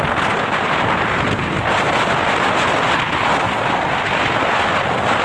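Steady wind rush buffeting the microphone of a camera on a moving motorcycle, mixed with road noise.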